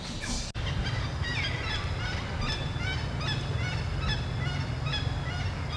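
A rapid series of short, high-pitched animal calls, two or three a second, over a steady low rumble.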